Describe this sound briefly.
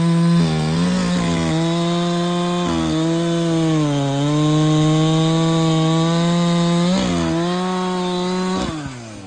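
Gas chainsaw running at high revs as it cuts into a cedar log, its pitch sagging and recovering under load.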